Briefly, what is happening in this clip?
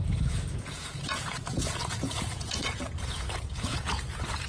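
Wet squelching and scattered clicks of a gloved hand mixing pieces of water snake with an oily chili-garlic marinade in a metal wok.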